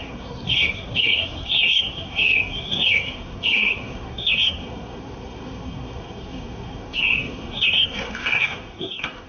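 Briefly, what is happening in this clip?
A songbird calling.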